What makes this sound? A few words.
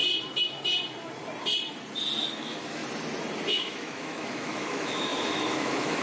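traffic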